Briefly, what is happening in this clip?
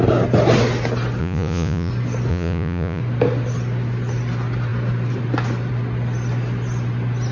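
Cardboard packaging handled by hand as a box is opened.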